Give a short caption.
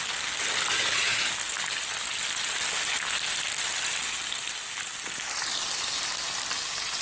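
River fish steaks sizzling as they shallow-fry in oil in a non-stick pan. A spatula scrapes and taps against the pan now and then as the pieces are turned.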